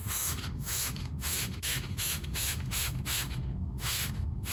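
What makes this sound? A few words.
spray bottle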